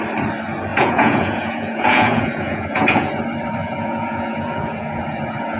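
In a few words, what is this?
excavator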